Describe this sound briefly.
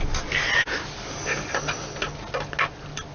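Small clicks and taps of a screwdriver working at a control knob on the front panel of a Thurlby PL320 bench power supply, loosening the knob to take it off.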